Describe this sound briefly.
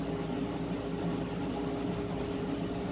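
Steady low hum of a honeybee colony in an opened wooden hive.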